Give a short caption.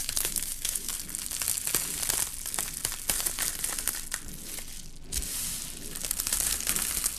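Bubble wrap crinkling and crackling as a layer of dried paint is peeled off it, close to the microphone: a dense, unbroken run of small crackles.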